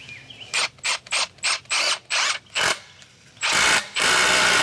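Power drill run in short trigger bursts, about three a second, then two longer runs near the end; very loud.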